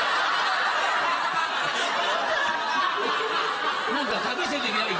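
Many people laughing continuously, mixed with some talk.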